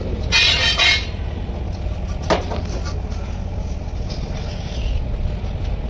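A steady low mechanical hum, with a short noisy burst about half a second in and a single sharp click about two and a half seconds in.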